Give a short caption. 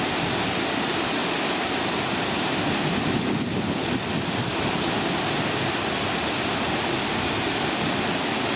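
Steady rushing of water in the open settling tanks of a water treatment plant, with wind buffeting the microphone in an uneven low rumble.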